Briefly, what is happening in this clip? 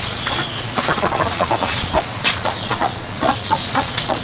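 Several hens clucking, short clucks repeating all through.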